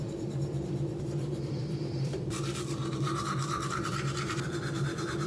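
Manual toothbrush brushing teeth in quick back-and-forth strokes, getting louder about halfway through, over a steady low hum.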